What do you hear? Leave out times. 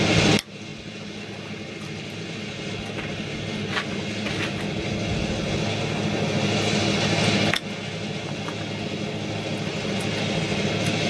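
An engine running steadily nearby, a hum that swells gradually and breaks off abruptly several times, with a few light clicks over it.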